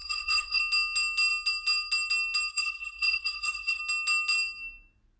Sound effects > Other
Glass applause 13
A series of me recording multiple takes in a medium sized bedroom to fake a crowd. Clapping/talking and more original applause types, at different positions in the room. This glass applause series was done with different glasses and coffee spoons. With hindsight, I should have done some with water in them... Recorded with a Rode NT5 XY pair (next to the wall) and a Tascam FR-AV2. Kind of cringe by itself and unprocessed. But with multiple takes mixed it can fake a crowd. You will find most of the takes in the pack.
applause, cling, clinging, FR-AV2, glass, individual, indoor, NT5, person, Rode, single, solo-crowd, stemware, Tascam, wine-glass, XY